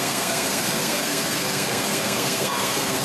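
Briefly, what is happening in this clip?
Steady machinery noise from an industrial blini production line: a constant hum with a low tone fading in and out, and a few light clicks.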